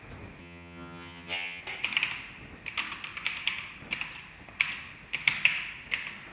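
Computer keyboard typing: a faint run of irregular keystrokes starting about a second in, as a short terminal command is typed.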